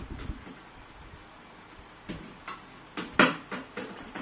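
A few sharp knocks and clatters as a drink can, a plastic water bottle and a milk carton are put into a homemade bin cut from a large plastic bottle. The loudest knock comes about three and a half seconds in.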